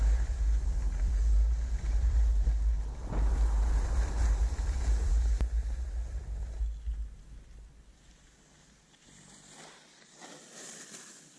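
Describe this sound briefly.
Wind buffeting the camera microphone during a downhill ski run, a heavy rumble with the hiss of skis scraping over the snow.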